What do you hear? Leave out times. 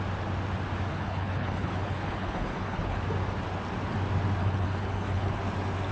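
Steady rushing noise of wind and a high-running river flowing past rocky shoals, with a low rumble under it.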